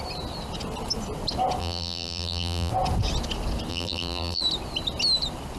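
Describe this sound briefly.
Small finches, Eurasian siskins and European goldfinches, twittering and chirping in short high calls around a songbird trap cage.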